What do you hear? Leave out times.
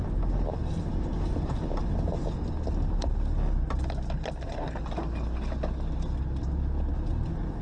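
4x4 engine running low and steady as the vehicle crawls along a muddy, rutted track, with frequent knocks and rattles as it lurches over the ruts.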